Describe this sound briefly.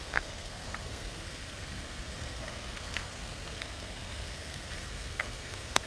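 Steady rain on a tent, with scattered sharp ticks of single drops.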